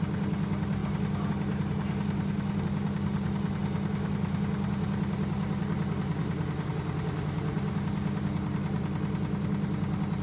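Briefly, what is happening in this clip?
Logik L814WM16 front-loading washing machine on an interim spin at 600 rpm with an unbalanced load: the drum drives a fast, heavy knocking vibration as the cabinet bangs against the cupboard beside it, over a steady motor whine.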